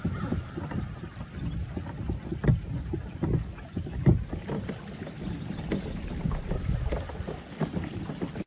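Kayak moving along the water, with water sloshing against the hull, scattered small knocks and a steady low rumble.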